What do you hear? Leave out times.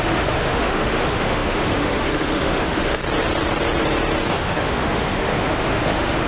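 9 hp racing kart engine running hard, heard from on board, its pitch rising and falling as it accelerates down the straights and slows into the corners, over a steady noisy hiss.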